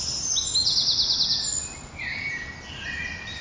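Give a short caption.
Tropical forest ambience: several birds calling, chirping and trilling over a steady high-pitched insect drone.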